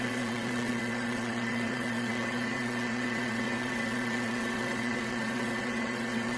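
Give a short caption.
Steady electrical hum with a layer of hiss, unchanging throughout: background noise of the recording, with the crocheting itself not heard.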